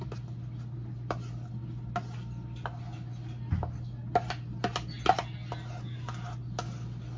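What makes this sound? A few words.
kitchen utensils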